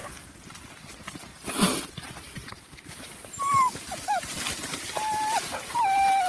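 Puppies whining: a few short, high whimpers about three and a half seconds in, then two longer held whines. A brief rustle comes about one and a half seconds in.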